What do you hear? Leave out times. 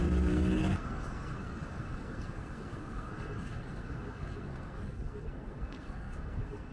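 Street traffic with a nearby car engine humming steadily.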